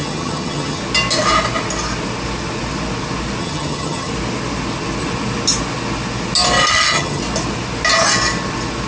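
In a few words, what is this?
pot and utensil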